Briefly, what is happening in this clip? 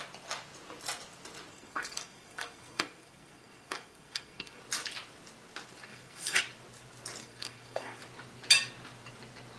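Close eating sounds of fried croaker fish eaten off the bone by hand: scattered short wet smacks and crisp clicks as pieces are bitten, picked from the bones and chewed.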